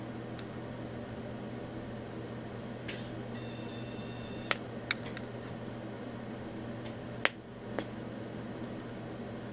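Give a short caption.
TIG welder humming steadily while speed tacks are struck along a butt joint in thin steel sheet.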